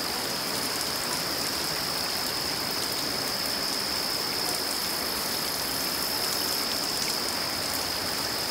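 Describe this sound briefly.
Water trickling and dripping down a wet rock face into a small creek, a steady hiss. Over it runs a steady high-pitched whine.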